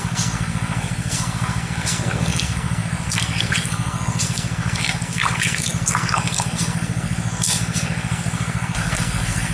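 A hand squeezing and kneading wet fishing bait in a steel bowl: soft irregular squishes and small clicks, with a sharper click a little before eight seconds in.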